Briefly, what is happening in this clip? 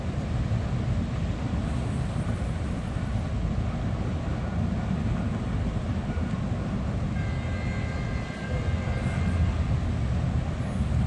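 Boat engines rumbling steadily and low while tugboats push a large passenger ship in to berth.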